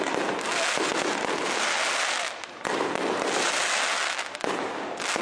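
Fireworks display: a dense crackling of many small pops with sharp reports mixed in, easing briefly about two and a half seconds in.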